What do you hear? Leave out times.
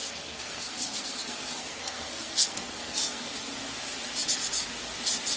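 Tissue rubbing back and forth on a laptop's copper heatsink as it is wiped clean, in short bursts of quick scrubbing strokes.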